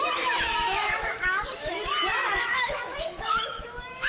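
Several young children shouting and chattering at play, high-pitched voices rising and falling and overlapping one another.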